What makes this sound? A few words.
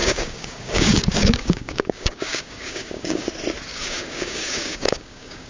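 rustling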